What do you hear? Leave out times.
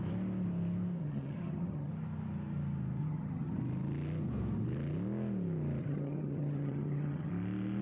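Off-road race vehicle engines running at speed.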